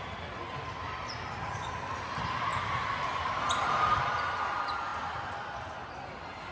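Volleyballs bouncing on a gym floor amid background chatter, with a few short high squeaks scattered through.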